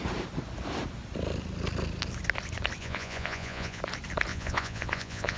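Orange tabby cat purring steadily at close range, with many small crackling clicks from about one and a half seconds in as its face rubs against the phone.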